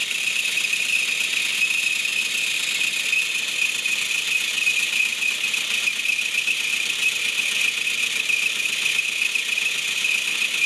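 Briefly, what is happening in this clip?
Live steam hissing steadily and loudly from a bench test rig, where a stationary boiler feeds steam to the cylinders of a 16mm-scale Baldwin 8-12D Mogul chassis. The hiss stays even throughout.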